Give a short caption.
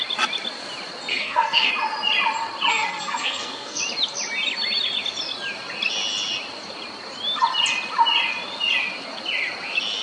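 Several songbirds sing short, repeated phrases over a steady, high, thin tone.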